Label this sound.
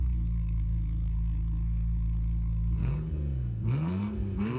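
car engine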